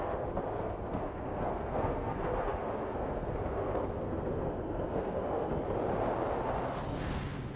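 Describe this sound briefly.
Heavy wind buffeting on a GoPro Session's microphone on a moving Yamaha FZ-09 motorcycle: a loud, steady rushing rumble that all but buries the engine.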